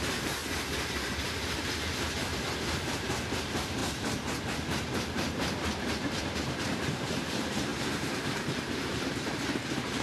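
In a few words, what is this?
freight train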